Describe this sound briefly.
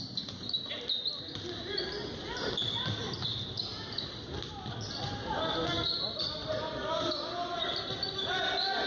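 A basketball being dribbled and bouncing on a hardwood gym floor during play, the impacts coming irregularly. Spectators' voices and shouts echo through the large gym.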